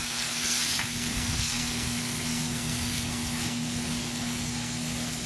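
Fine jets of water spraying onto a grass lawn: a steady hiss, with a faint steady hum underneath.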